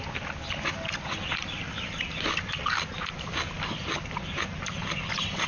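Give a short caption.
Close-up eating sounds: people chewing and smacking their lips while eating rice biryani by hand from banana leaves, a steady stream of small sharp clicks.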